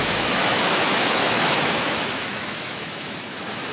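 Surf breaking and washing up a sandy beach, a steady rush of water that eases off about three seconds in and builds again near the end.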